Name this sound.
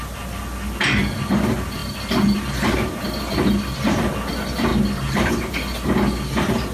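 washing machine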